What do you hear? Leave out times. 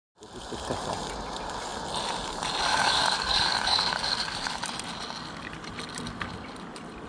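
16 mm scale live-steam model locomotive (the double Fairlie James Spooner) running past with a mixed train.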